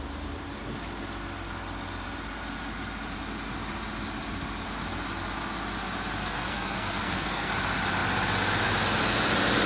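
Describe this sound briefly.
Two coupled Class 150 Sprinter diesel multiple units pulling out of the station, their underfloor diesel engines running under power.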